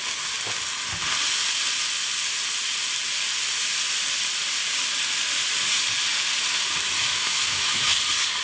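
Burger patty and bacon sizzling steadily as they fry, growing louder about one and a half seconds in.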